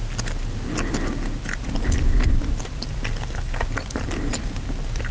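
Chewing gum close to a microphone: quiet, irregular clicks and smacks.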